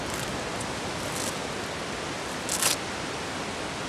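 Steady rush of ocean surf and wind noise on an open beach, with a brief rustle about three seconds in.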